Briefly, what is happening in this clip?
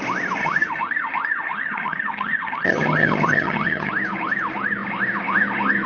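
Police siren in a fast yelp.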